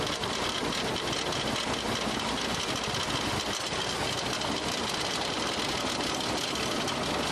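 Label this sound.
railway motor car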